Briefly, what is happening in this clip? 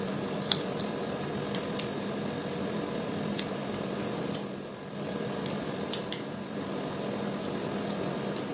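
Crab shell being picked apart by hand and chewed: scattered small cracks and clicks, with wet squishing, over a steady low hum.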